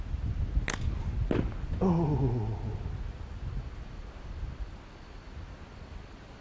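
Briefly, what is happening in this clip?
Two slingshot shots with lead balls at about 100 feet.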